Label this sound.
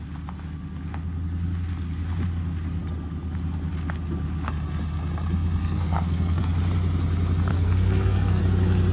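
vehicle engine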